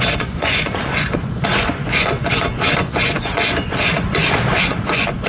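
Socket ratchet wrench clicking in quick, even strokes, about three to four clicks a second, as an exhaust mounting bolt is turned.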